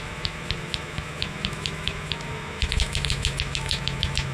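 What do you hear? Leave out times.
A lubed and filmed Gateron Black Ink linear switch with a keycap on, pressed by hand repeatedly.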